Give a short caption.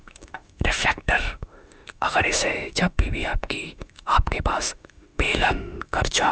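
A man whispering close to the microphone in short phrases.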